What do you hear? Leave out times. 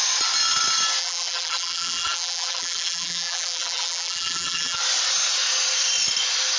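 Handheld angle grinder with a carborundum disc grinding stainless steel to throw sparks for a spark test.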